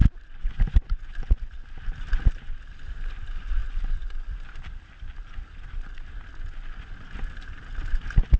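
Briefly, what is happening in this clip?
Onboard sound of a mountain bike descending a rough dirt trail at speed: wind buffeting the camera microphone and tyres rumbling over dirt and rocks, with frequent irregular knocks and rattles from the bike over bumps.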